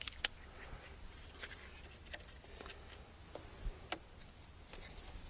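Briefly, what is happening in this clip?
Scattered small plastic clicks and rattles as gloved hands press the lock clip on a diesel fuel injector's electrical connector and work the plug loose, over a low steady hum.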